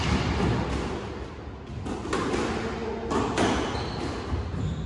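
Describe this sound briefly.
Squash ball being struck with rackets and hitting the court walls and floor during a rally: a series of sharp hits at uneven intervals.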